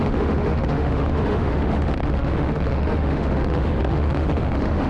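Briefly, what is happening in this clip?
Syma quadcopter's small electric motors and propellers running in flight, heard very close through its own onboard camera microphone: a loud, steady whir with faint humming tones and wind rush.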